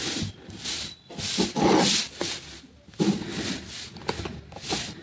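Soft rustling and handling noises of a wire and a circuit board being pressed onto a lithium-ion battery pack, with a few small clicks.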